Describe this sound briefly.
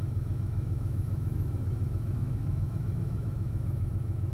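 1988 Porsche 911 Carrera 3.2's air-cooled flat-six idling steadily, heard from inside the cabin as a constant low rumble.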